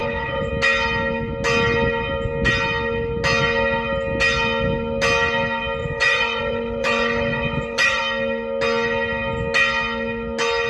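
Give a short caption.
A single church bell, cast by Bettalli in 1811 and tuned to a slightly flat A-sharp, swung by an electric ringing motor in a continuous peal.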